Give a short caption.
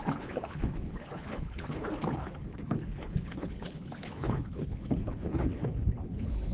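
Wind buffeting the microphone on an anchored small boat rocking in a swell, with water slapping against the hull and irregular knocks.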